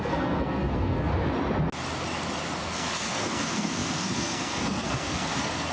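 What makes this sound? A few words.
floodwater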